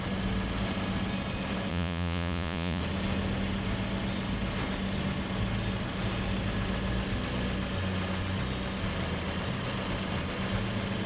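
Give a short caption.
1948 Hillman Minx's rebuilt 72.3 cubic inch four-cylinder engine idling steadily with the bonnet open.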